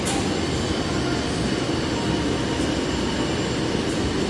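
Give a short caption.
Steady low roar of a glassblowing hot shop's furnace and burners.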